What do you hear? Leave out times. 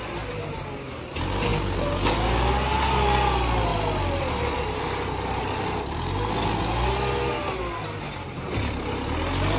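Diesel tractor engine working under load as its front blade pushes soil.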